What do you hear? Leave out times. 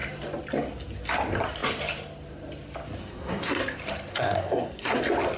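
Hands splashing soapy water in a small plastic baby bathtub while a baby is washed, in irregular splashes.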